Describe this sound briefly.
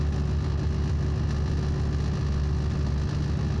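MCI D4500 coach's Cummins ISX diesel engine cruising steadily at highway speed, heard from inside the cabin over steady tyre and road noise.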